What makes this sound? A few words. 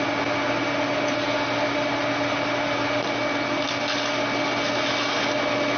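machine hum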